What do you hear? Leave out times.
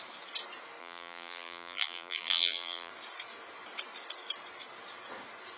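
Scattered light clicks and crackles.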